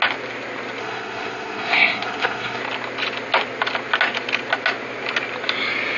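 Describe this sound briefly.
Dell Studio 1737 laptop keyboard being pried at and handled: scattered sharp plastic clicks and clacks of keys and panel.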